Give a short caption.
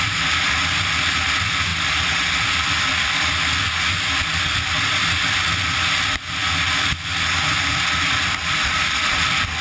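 Polaris Fusion 600 snowmobile's two-stroke engine running at speed under steady throttle, heard from the machine itself.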